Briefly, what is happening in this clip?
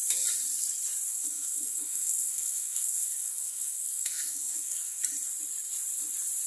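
Ground chili paste sizzling as it fries in oil in a wok: a steady high hiss.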